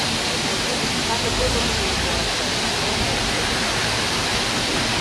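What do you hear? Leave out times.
Steady rushing hiss of a plaza fountain's water jets, with people talking indistinctly in the background.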